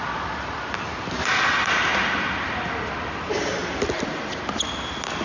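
Field hockey sticks striking balls and the hard balls hitting the goalkeeper's pads and the goal, heard as a series of sharp, echoing knocks.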